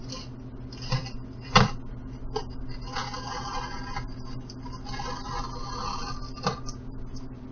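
X-Acto craft knife blade drawn along the edge of a glass plate, slicing off overhanging blue tape: scratchy scraping with a few sharp ticks, dying away near the end.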